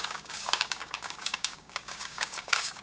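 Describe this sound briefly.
A sheet of pre-creased origami paper crackling and crinkling under the fingers as small creases are pinched around a square of the grid: a run of quick, irregular crackles.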